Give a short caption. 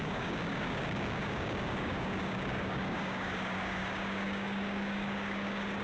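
A model airplane's motor and propeller, picked up by the onboard camera, give a steady hum that steps slightly down and up in pitch several times with the throttle. Loud wind rush runs under it.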